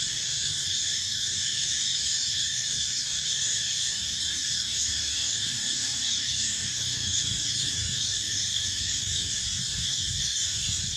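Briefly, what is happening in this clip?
Steady, high-pitched insect chorus droning without a break, with a low rumble underneath.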